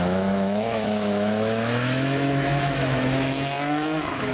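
Drift car engine held at high revs through a slide, its note climbing slowly and then dipping a little about four seconds in, over tyre squeal.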